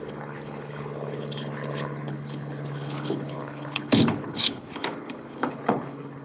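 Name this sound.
ratchet strap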